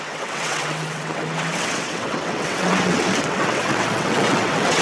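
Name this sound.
wind and water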